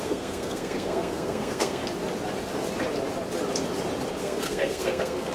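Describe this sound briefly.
Escalator running with a steady mechanical rumble while being ridden downward, mixed with background chatter of shoppers' voices.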